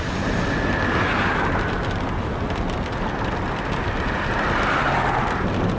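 Steady distant traffic noise, with vehicles swelling past twice, about one and a half seconds in and again about four and a half seconds in.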